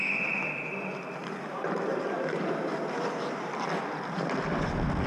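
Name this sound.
referee whistle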